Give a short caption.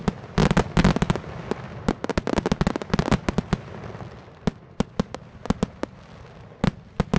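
Fireworks display: continuous rapid crackling and popping from bursting shells.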